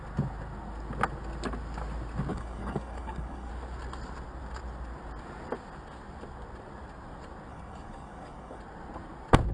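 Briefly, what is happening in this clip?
Dashcam recording inside a car: steady engine and road rumble in city traffic.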